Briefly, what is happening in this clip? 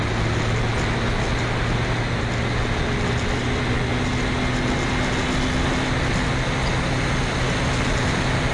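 Yamaha FZ1 motorcycle's inline-four engine running at road speed, heavily overlaid by wind rushing over an uncovered camera microphone.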